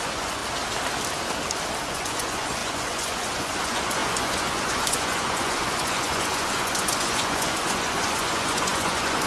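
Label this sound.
rain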